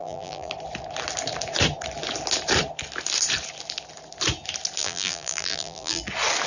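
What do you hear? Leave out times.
Glossy slime being pressed, stretched and squeezed by hand, giving irregular sharp crackling pops and wet squishes.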